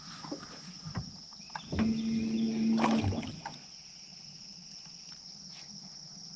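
Electric trolling motor on a small boat running briefly, a steady low hum lasting about a second, starting a little after one and a half seconds in. A few light knocks come before it, and a faint steady high-pitched buzz runs underneath.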